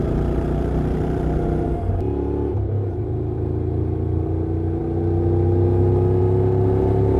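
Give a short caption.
2024 Honda NC750X's 745 cc parallel-twin engine and exhaust running under way at a steady cruise.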